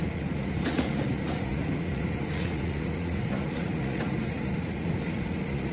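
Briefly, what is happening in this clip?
Crisp fried kerupuk crackers crackling and clicking irregularly as they are handled and dropped into a glass jar, over a steady low hum.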